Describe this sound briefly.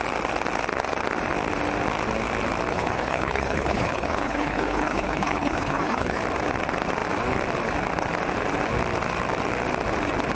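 OS .40 glow engine of a model airplane, heard through the small camera mounted under the fuselage: a steady, dense buzz. The engine keeps running as the plane lands and rests on the grass.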